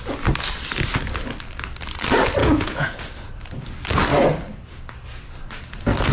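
A large sheet of clear PremiumShield NextGen paint protection film crinkling as it is pulled and stretched by hand over a car's wet rear hatch, with three louder bursts about two seconds apart and a few dull knocks.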